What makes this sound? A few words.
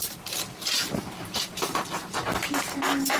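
handling noise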